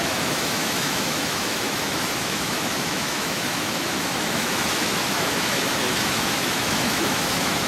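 Steady, even wash of ocean surf on the beach, with no distinct individual sounds standing out.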